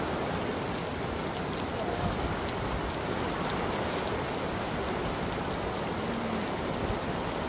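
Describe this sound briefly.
Heavy rain falling steadily, a dense, even downpour.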